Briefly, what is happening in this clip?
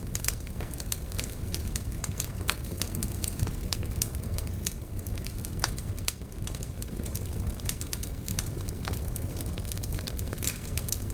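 Wood fire burning: a steady low rumble of flames with frequent, irregular sharp crackles and pops.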